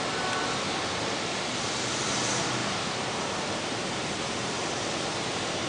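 Steady, even rushing noise in a large model railroad exhibit hall, with G scale model trains running on the layout.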